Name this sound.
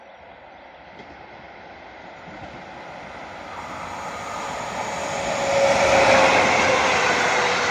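train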